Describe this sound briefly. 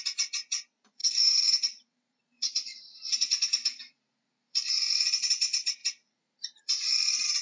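Helmeted guineafowl calling.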